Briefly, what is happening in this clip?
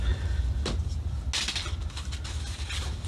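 Scattered clicks, knocks and rattles of a folding camping cot being taken apart, its poles unclipped and pulled out of the plastic leg fittings, with the bed fabric rustling. A steady low rumble runs underneath.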